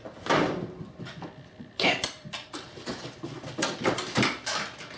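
A cat scrambling on a hardwood floor: claws skittering and paws thumping in a quick, irregular run of bursts, thickest in the second half.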